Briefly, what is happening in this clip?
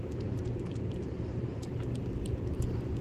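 A kitten lapping cream from a plate: faint, irregular little clicks of its tongue over a low steady hum.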